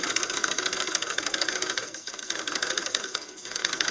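Small homemade single-cylinder steam engine running on vacuum: a rapid, even clatter of ticks from its piston, crank and valve, with two brief dips in the rhythm in the second half.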